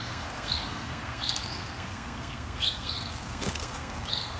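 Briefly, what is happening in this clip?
Small birds chirping in many short, repeated notes, some falling in pitch.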